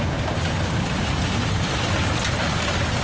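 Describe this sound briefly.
Small hailstones falling on concrete patio paving: a steady, soft patter of many tiny ticks, with now and then a sharper click.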